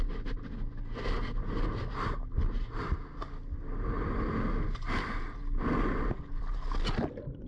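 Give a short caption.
Repeated irregular scraping and knocking over a steady low hum.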